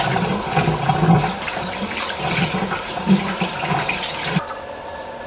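Kitchen tap running into a stainless steel sink while a gutted brown trout is rinsed under the stream, the water splashing unevenly off the fish and hands. The tap is shut off abruptly about three-quarters of the way through.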